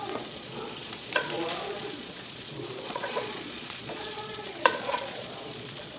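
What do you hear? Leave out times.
Sausage patties sizzling steadily in a cast iron skillet, with a few sharp clicks of metal tongs against the pan as the patties are turned and lifted out.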